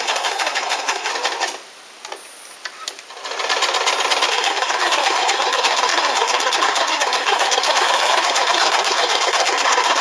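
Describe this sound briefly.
Kenmore 12-stitch sewing machine running steadily, sewing decorative stitches through fabric with a fast, even needle clatter over its motor hum.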